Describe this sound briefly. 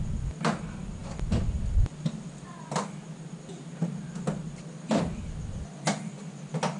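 Sharp plastic clicks and knocks, about a dozen at uneven spacing, as a Mitsubishi Mirage's front bumper and its fasteners are pushed and snapped back into place. A low rumble comes and goes between them.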